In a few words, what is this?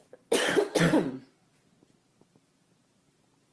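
cough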